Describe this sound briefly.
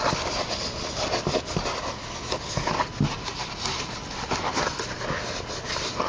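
Hands rubbing and handling stiff paper: a scalloped paper trim strip pressed down along the fold of a chipboard roof piece.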